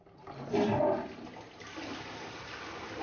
Sound effects > Natural elements and explosions
Toilet flush, DR-40x